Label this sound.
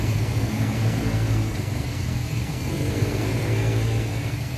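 engine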